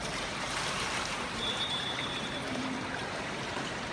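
Steady hiss and trickle of water in an indoor swimming pool, water lapping and running at the pool edge, with no splashing from the swimmer gliding underwater. A faint thin high tone sounds briefly about one and a half seconds in.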